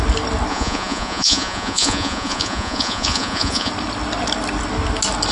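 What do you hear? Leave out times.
Close-miked mukbang eating.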